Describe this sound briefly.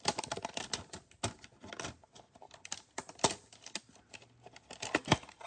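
Plastic shrink-wrap being peeled and crinkled off a cardboard trading-card hanger box by gloved hands, with the box knocking and rubbing in the hands: an irregular run of crinkles and sharp clicks.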